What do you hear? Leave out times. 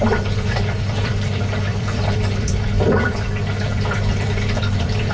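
Gorenje WA 65205 washing machine drum turning through a wash, heard from inside the drum: water and suds sloshing over the perforated steel under a steady low hum.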